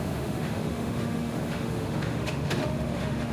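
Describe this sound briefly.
SANY compact excavator's diesel engine running steadily under hydraulic load as the machine swings and digs, with scattered metallic clanks and knocks from the working excavator.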